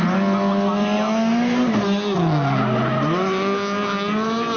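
Rally car engine revving hard as the car slides through a tight corner with its tyres squealing; the revs dip about one and a half seconds in, then climb again about a second later.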